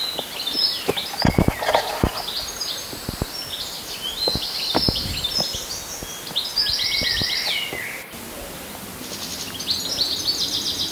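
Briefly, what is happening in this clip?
Forest birds singing repeated trilled and chirping phrases throughout.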